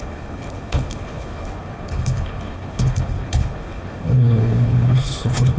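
Typing on a computer keyboard: irregular, scattered keystroke clicks as text and a date are entered. About four seconds in there is a brief low murmur, like a voice.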